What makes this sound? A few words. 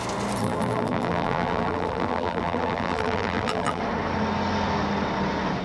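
truck engine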